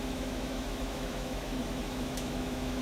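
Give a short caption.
Alexander Dennis Enviro200 single-deck bus heard from inside the saloon while under way: diesel engine and road rumble under a loud, steady whine from the engine cooling fan.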